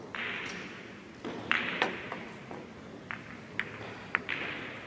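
Billiard balls on a carom table: the cue ball is struck, then a run of sharp clicks follows as the balls knock against each other and the cushions, several over about three seconds.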